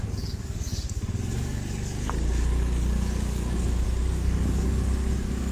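Motorcycle engine running as it is ridden, a low steady rumble that grows louder about two and a half seconds in.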